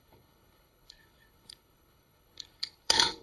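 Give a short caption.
Steel pliers-type crimping tool working a short copper tube: scattered sharp metallic clicks and snips.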